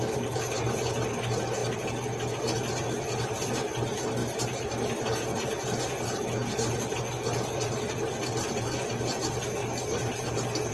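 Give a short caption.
Steady low hum of background room noise, unchanging throughout, with no distinct clicks or knocks.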